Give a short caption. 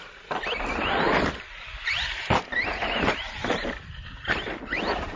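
Brushless electric RC stunt truck driving on loose dirt: a high motor whine that rises and falls over and over as the throttle is worked, over a gritty noise from the tires on the dirt.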